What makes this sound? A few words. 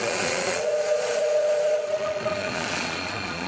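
steam whistle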